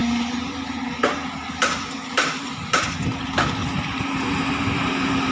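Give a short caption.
JCB tracked excavator's diesel engine running steadily as it digs.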